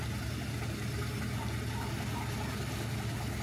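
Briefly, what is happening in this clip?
A motor yacht's engines running with a steady low drone as it cruises past, under a steady hiss of wind and water.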